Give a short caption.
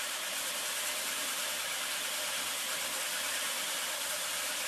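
Steady mechanical running noise.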